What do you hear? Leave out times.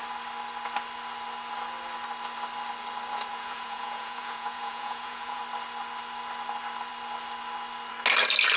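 Hard-boiled eggs being peeled by hand over a plastic bag of shells: faint crackling and small clicks of shell coming away.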